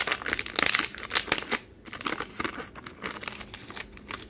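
Foil wrapper of a trading-card pack being torn open and crinkled by hand, crackling loudly for the first couple of seconds. It then settles into quieter, scattered rustles as the card stack is slid out.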